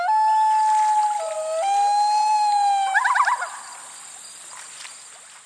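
Common loon wailing: one long call that rises, holds its pitch, dips briefly and rises again, then breaks into a short wavering trill about three seconds in before fading.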